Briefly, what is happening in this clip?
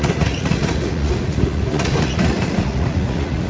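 Freight train cars rolling past at close range: steady wheel-on-rail noise.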